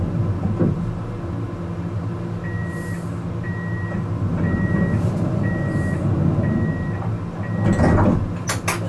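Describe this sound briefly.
Siemens Avenio tram braking to a stop.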